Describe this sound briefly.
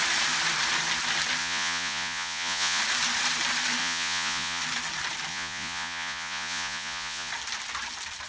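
Beads cascading down through a 3D-printed polyester rain stick and striking the piezo discs inside it, a steady pattering hiss. It fades away.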